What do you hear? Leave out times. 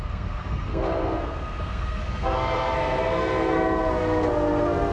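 CSX freight locomotive's air horn sounding the grade-crossing signal.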